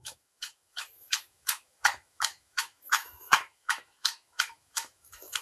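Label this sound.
beans in pot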